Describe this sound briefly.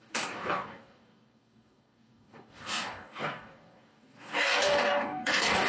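Gas range's oven door being opened and later shut.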